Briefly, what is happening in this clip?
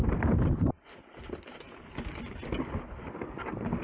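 Chainless mountain bike descending rough, rocky singletrack: tyres crunching over rock and the bike rattling and clattering with many quick knocks, with wind on the microphone.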